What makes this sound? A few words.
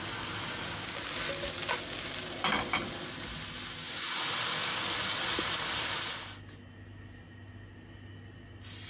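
frying meat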